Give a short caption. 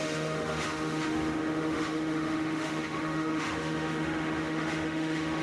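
Tractor-driven EMKAY shredder running steadily while cassava stems are fed in and ground up, a constant mechanical drone with occasional cracks as stems are chopped.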